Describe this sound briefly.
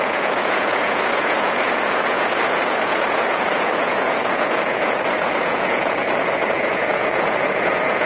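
Onboard sound of a Toyota Corolla Levin race car at racing speed: its engine running over a heavy haze of wind and road noise.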